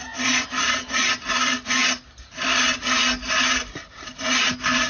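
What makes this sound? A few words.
saw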